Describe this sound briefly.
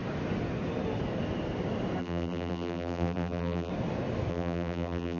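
R160A subway car running on the E line, heard from inside the car: a steady rumble of wheels on rails with a faint high whine coming and going, and a couple of faint clicks.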